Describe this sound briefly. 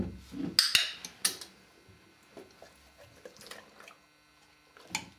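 A small bathroom drawer knocking and rattling as a German Shepherd tugs at a strap tied to its handle, with a few sharp clicks.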